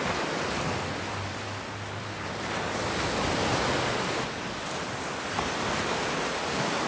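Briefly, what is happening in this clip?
Small ocean waves breaking and washing up a sandy beach.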